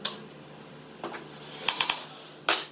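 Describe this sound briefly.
Scattered light clicks and knocks at irregular intervals, like small objects being handled, over a faint steady low hum.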